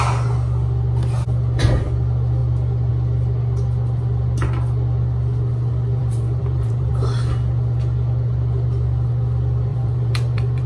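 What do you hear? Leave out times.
A steady low hum throughout.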